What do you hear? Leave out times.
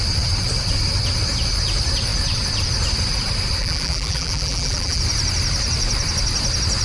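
Nature ambience of insects trilling in a steady high chorus, with stretches of rapid even pulsing like crickets and short high chirps now and then.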